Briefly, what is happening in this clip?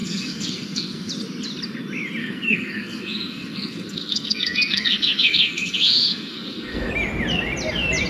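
Several wild birds calling and singing: series of quick, high notes that drop in pitch.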